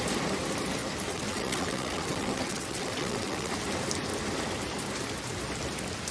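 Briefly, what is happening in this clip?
Steady rain falling.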